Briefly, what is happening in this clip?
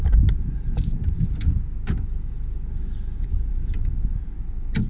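Wind rumbling on the microphone, with irregular clicks and knocks as the Honda del Sol's removable roof panel is handled and set into its rack in the trunk.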